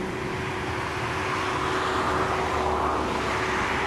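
Boeing 737-800's twin CFM56 jet engines at climb power, a steady roar as the airliner climbs away after takeoff, swelling slightly in the middle, with a low steady tone under it.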